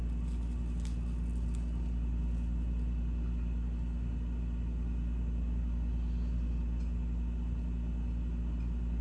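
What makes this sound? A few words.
peel-off mask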